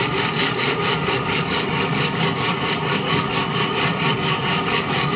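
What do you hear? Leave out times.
Gas brazing torch flame hissing steadily as it heats a copper refrigerant tube joint on a refrigerator compressor's stub for brazing.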